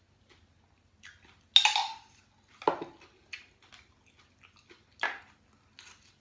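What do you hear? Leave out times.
A person chewing seafood and eating with chopsticks: soft chewing and smacking with scattered short clicks.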